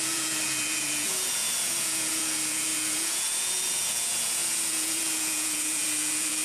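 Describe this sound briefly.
Electric angle grinder with a sanding disc running while a rusty steel knife blade is ground against it: a steady motor whine over a hissing grind, the pitch sagging and recovering as the blade is pressed in and eased off.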